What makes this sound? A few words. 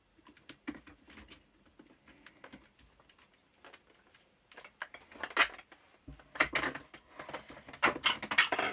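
plastic bag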